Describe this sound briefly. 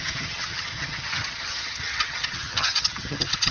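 Mountain bike rolling fast down a rough dirt singletrack: tyres crunching over dirt and stones, with a steady rush and frequent irregular knocks and rattles from the bike over bumps.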